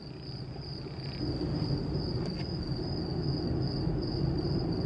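Crickets chirring in a steady, high-pitched trill, over faint low background noise.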